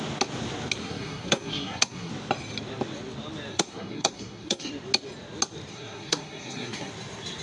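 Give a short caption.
Heavy butcher's cleaver chopping country chicken on a wooden log block.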